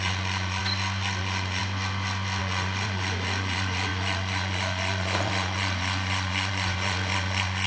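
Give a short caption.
Electric vacuum pump running steadily, evacuating a vacuum drying oven's chamber: a constant low hum with a fast, even rattling pulse over it.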